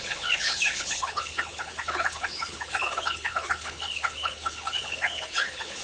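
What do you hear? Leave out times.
Many caged birds calling together.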